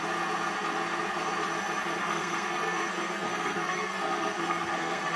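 KitchenAid stand mixer's motor and gearbox running steadily with no load at one of its lower speeds. It is being run empty to work separated grease back through the gearbox.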